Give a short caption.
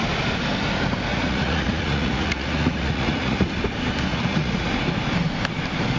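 Aerial fireworks going off. A loud, steady rush of noise fills most of the stretch.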